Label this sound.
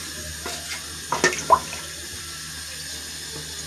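wooden spoon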